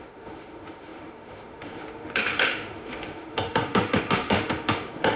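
Spatula scraping inside a stainless steel Thermomix mixing bowl, clearing chopped sweet potato from the sides. A scrape comes about two seconds in, then a quick run of knocks, about six a second, near the end.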